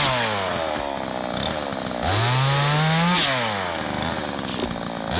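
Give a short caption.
Two-stroke Zenoah-clone chainsaw cutting wood, its revs repeatedly rising to full throttle and dropping back. At full throttle the pitch holds high but wavers as the chain bites into the log.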